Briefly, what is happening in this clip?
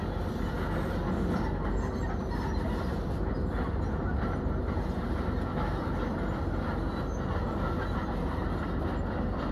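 Tracked earthmoving machine at work: its diesel engine runs steadily under the clatter of steel tracks and rock.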